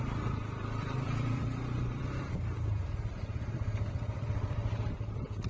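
Motorcycle engine running steadily while the bike is ridden slowly over a rough dirt track, with a brief rattle near the end.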